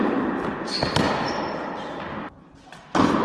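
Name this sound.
tennis ball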